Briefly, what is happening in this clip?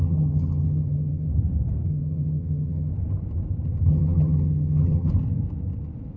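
Road noise inside a moving car's cabin: a low rumble of tyres and engine that swells and fades several times.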